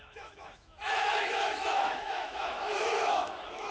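A platoon of Marine recruits shouting together in unison: one long, drawn-out cry that starts about a second in and is held for over two seconds.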